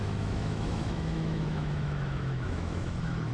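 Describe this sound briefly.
VT250 rental kart's engine heard onboard, its note climbing in pitch under acceleration and dropping back several times as it slows for corners, with a haze of wind and road noise.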